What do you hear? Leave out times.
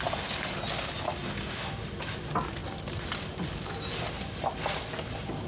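Irregular rustling and light crackling of chopped green forage being pressed down by hand into a plastic drum for silage, with plastic-sack rustle and scattered small knocks.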